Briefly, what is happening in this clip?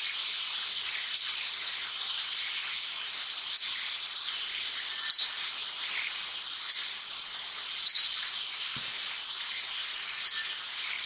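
Steady high-pitched insect drone, as of crickets or cicadas.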